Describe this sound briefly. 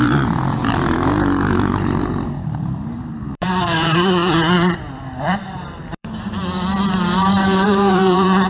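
Motocross bikes riding past on a dirt track, their engines revving up and down in pitch in repeated swells as the riders come over the jumps and change gear. The sound drops out abruptly a few times.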